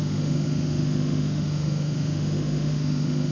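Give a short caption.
Steady low electrical hum that holds level throughout.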